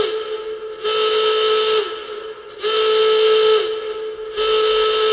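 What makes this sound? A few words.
whistle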